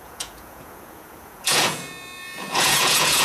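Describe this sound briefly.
Electric starter cranking the rebuilt S&S 88 cubic inch Evo-style V-twin of a 2001 Indian Scout. A click.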